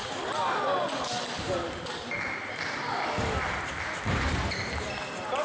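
Table tennis rally: the ball clicking off bats and table in a quick exchange, over a steady hubbub of voices in a large echoing hall.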